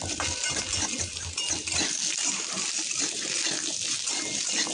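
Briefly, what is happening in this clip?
Diced raw potatoes sizzling as they fry in hot oil in a steel kadai, with a steel spatula scraping and clinking against the pan as they are stirred.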